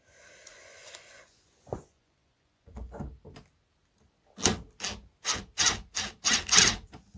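Cordless drill with a screwdriver bit, triggered in a string of short bursts against a screw in a metal case, then run a little longer at the end.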